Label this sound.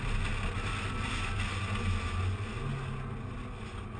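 car engine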